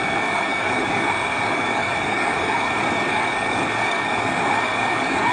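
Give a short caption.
WEP 858D hot-air rework station's fan and nozzle blowing hot air: a steady hiss with a constant high whine. The hot air is melting the solder to seat a surface-mount chip on the circuit board.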